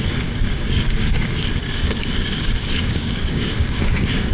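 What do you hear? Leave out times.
Mountain bike ridden over a dirt and gravel track: tyre rumble with frequent knocks and rattles from the bike, mixed with wind buffeting a chest-mounted action camera's microphone.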